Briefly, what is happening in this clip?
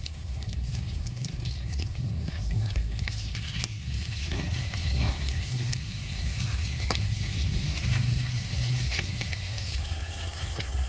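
Food frying in butter in a small rectangular pan over an open wood fire.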